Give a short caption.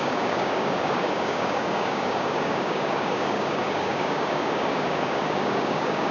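A shop fan running: a steady, loud rushing noise.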